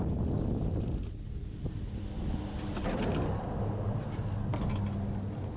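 Wind buffeting the microphone as a chairlift arrives at the top terminal, then a steady low hum. Skis scrape and slide on the unload ramp snow about three seconds in, with a few light clicks.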